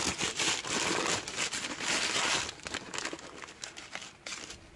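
Plastic packaging crinkling and rustling as it is handled, with many small crackles and clicks; busiest in the first couple of seconds, then trailing off to faint handling.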